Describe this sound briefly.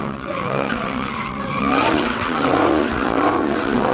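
Dodge Hellcat's supercharged V8 revving up and down in quick repeated sweeps, with tyres squealing, as in drifting or donuts.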